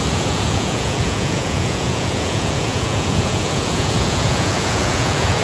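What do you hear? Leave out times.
River rapids: white water rushing steadily over rocks and pouring over a low weir.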